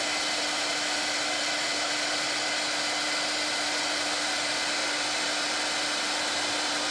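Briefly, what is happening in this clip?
CNC router spindle running at speed while its bit cuts acrylic sheet: a steady whine over a constant hiss.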